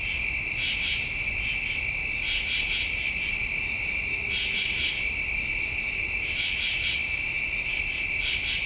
night insects in my mothers yard, abington, ma
insects and a distant train recorded in the side yard of my mothers house in abington, ma, on the south shore outside of boston
Abington, MA, USA, 18 September